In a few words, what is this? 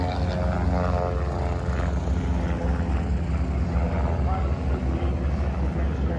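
airplane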